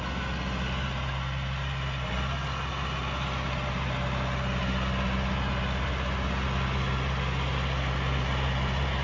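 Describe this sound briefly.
Heavy diesel engine of earthmoving machinery running steadily near idle.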